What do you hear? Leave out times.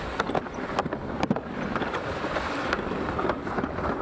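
Summer toboggan sled running down its trough track, a continuous rumbling and rattling full of quick clacks and knocks.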